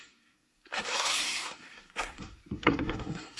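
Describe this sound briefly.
Knocks, clicks and clatter of a small box and a rifle being handled on a wooden shooting bench.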